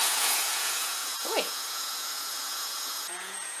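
Dry pea soup mix poured into a pot of boiling water, hissing loudly as it hits the water, then easing to a steadier hiss of the boil.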